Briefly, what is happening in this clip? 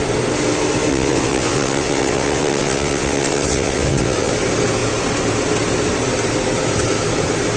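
John Deere 5085M tractor's four-cylinder diesel engine running steadily as the tractor drives along, with scattered light clicks and rattles.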